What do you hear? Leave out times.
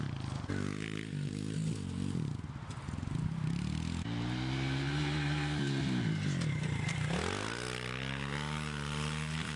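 Pit bike engine revving up and easing off again and again as it is ridden round a dirt track, its pitch rising and falling with each burst of throttle.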